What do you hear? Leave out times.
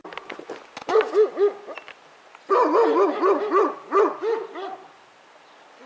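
A pack of beagles baying in full cry, the voice hounds give on a hare's scent. A few single calls come first.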